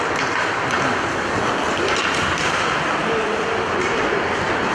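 Ice hockey play on an indoor rink: a steady hiss of skates on the ice, with several sharp clacks of sticks and puck.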